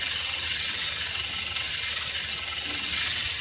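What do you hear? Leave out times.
Corded angle grinder running and pressed against a rusty louvered steel panel, scraping off rust in a steady, unbroken noise.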